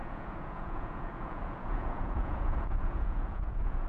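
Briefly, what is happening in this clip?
Jet engines of a Bombardier CRJ regional airliner on final approach, a loud rushing noise with a faint steady whine that swells as it passes. There are low rumbling gusts later on.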